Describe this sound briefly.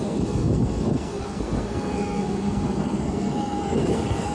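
Combine harvester running.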